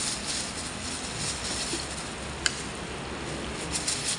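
A person eating by hand: faint chewing with light crackles and one sharp click about two and a half seconds in, over a steady low background rumble.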